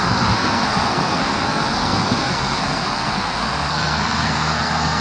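Steady, even hiss of background noise with no distinct events, like the wash of distant road traffic.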